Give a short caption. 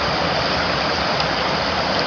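Shallow stream rippling and babbling over stones in a steady rush, with a thin steady high tone above it.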